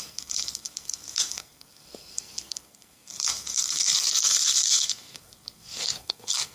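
Raw whole onion being bitten into and chewed close to the microphone: crisp, wet crunches, with the longest, loudest crunching bite about three and a half seconds in and sparser chewing crunches after it.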